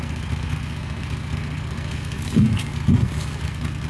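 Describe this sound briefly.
Wood-Mizer LT15 sawmill's engine running steadily at idle, saw head parked and not cutting.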